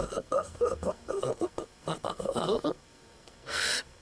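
A voice making wordless sounds: a run of short cries that rise and fall in pitch, with a breathy rush of air a little before four seconds in.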